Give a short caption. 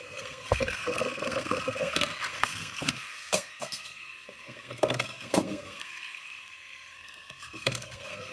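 Battery-powered Tomy Plarail toy train's small electric motor and gearbox whirring steadily at high speed, with repeated clicks and knocks as the toy clatters about.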